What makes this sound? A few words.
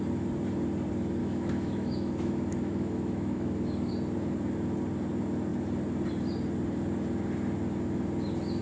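hum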